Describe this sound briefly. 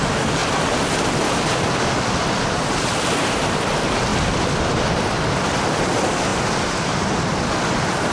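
Gulf of Mexico surf: small waves rolling and washing ashore in a steady hiss, with wind buffeting the microphone in a low rumble.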